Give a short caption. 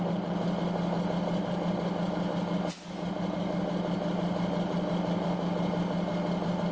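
Mack dump truck's diesel engine running steadily while the hoist raises the dump body.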